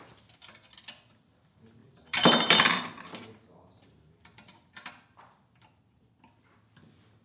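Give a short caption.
Metal hand tools and a wrench clinking and clattering on a workbench.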